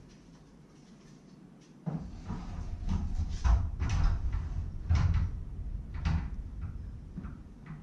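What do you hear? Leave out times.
A shovel being fed into a Rhino-Rack shovel holder on a metal roof-rack platform.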